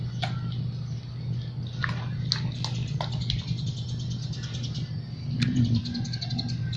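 Newborn puppies suckling at their mother: irregular small wet clicks and smacks over a low steady hum.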